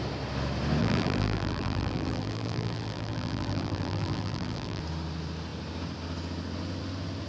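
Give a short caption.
Heavy diesel lorry engine running steadily.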